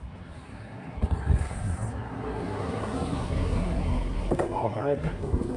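A car going by and a longboard's wheels rolling on asphalt, the rumble growing steadily louder as the board picks up speed.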